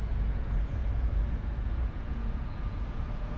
river Traun railway bridge, Linz - under bridge ambience
07:23 river Traun railway bridge, Linz